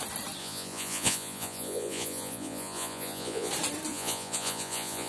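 Domestic pigeons cooing as they crowd around to feed from a hand, with wing flaps and the clicking of beaks pecking grain; one sharp click stands out a little over half a second in.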